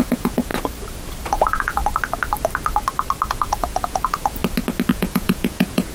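Torn plastic flag flapping in the wind, a quiet rapid run of sharp snaps at about seven a second, with a brief pause about half a second in.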